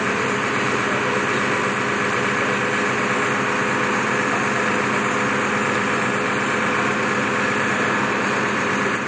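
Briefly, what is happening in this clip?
Fire brigade turntable ladder truck's engine idling steadily while the ladder is extended on its outriggers.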